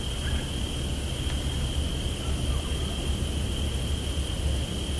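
HO-scale Via Rail Budd car model running slowly on the layout track: a low rumble with a steady high whine.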